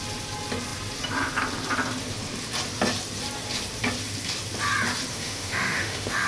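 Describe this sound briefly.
Onions, garlic and dried red chillies sizzling in hot oil, stirred and scraped around the pan with a wooden spatula, with frequent sharp clicks of the spatula against the pan.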